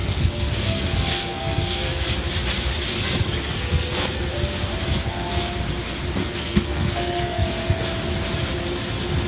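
Automatic car wash heard from inside the car: water spraying and rotating brushes scrubbing over the windshield, over a steady mechanical rumble with a faint hum.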